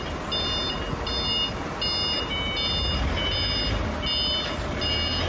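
A 10-ton container-style forklift reversing: its reversing alarm beeps about once every three-quarters of a second over the low running of its engine, which swells briefly twice.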